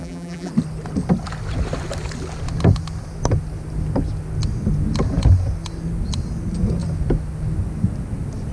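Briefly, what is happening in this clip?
Wind rumbling on the camera microphone and water slapping against a kayak hull during a fight with a fish on a conventional trolling reel, with scattered knocks and clicks from the rod and reel being handled.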